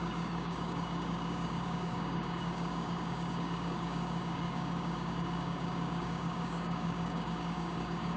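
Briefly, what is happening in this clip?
Caterpillar 3116 six-cylinder diesel engine of a 1995 Chevrolet Kodiak truck idling steadily.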